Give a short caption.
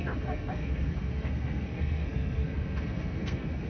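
Steady low rumble of an Airbus A321's engines and cabin air, heard from inside the cabin as the aircraft taxis.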